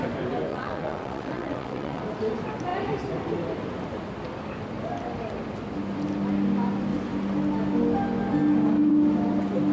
Domplatz Salzburg. Streetmusician Harp. People talking.
Österreich, 23 February